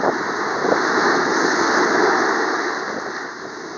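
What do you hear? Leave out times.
Surf breaking and washing up on a beach: a continuous rush of churning water and foam that swells and eases as the waves roll in.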